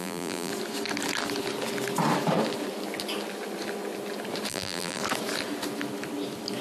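Handling noise from a phone being moved about: scattered clicks, rustles and crunching knocks, two louder ones about two and four and a half seconds in, over a steady low hum.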